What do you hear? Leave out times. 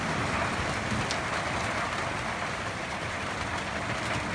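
Heavy rain falling in a steady downpour, an even hiss with no letup.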